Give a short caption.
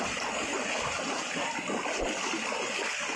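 A pair of bullocks and their cart wading through a shallow stream: hooves and wheels churning the water in a continuous run of irregular splashes.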